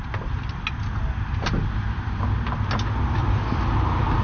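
Scattered light metallic clicks and clinks of bolts and hand tools being handled while temporary bolts are fitted, over a steady low rumble.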